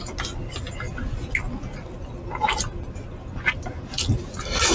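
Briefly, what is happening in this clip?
Eating sounds: chopsticks and spoons clicking against disposable food containers, and chewing.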